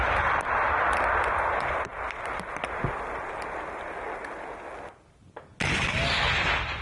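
Demolition charges detonating. The rolling rumble and echo of a blast that has just gone off, with a second sharp report about half a second in, dies away over several seconds. After a brief gap another blast goes off about five and a half seconds in, and a further sharp one near the end.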